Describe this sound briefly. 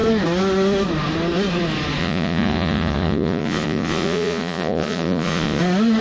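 85cc two-stroke motocross bike engine revving hard, its pitch climbing and dropping over and over with throttle and gear changes.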